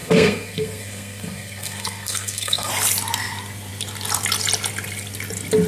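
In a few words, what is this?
pouring liquid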